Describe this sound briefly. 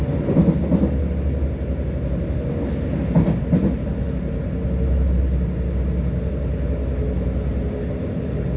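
Passenger train running at speed, heard from inside the carriage: a steady low rumble of wheels on rails.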